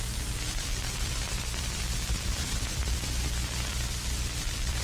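Steady static hiss with a low hum underneath and a few faint crackles, like the worn soundtrack of old film.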